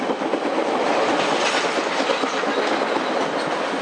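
Stainless-steel bilevel commuter rail cars rolling past as the train arrives in the station: a steady rush of steel wheels on rail with light scattered clicks.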